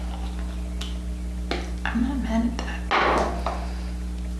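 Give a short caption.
A few sharp clicks and clinks of hard makeup packaging being handled, caps and containers knocking.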